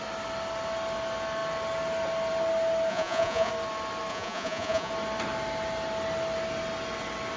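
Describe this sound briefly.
Robot vacuum cleaner running.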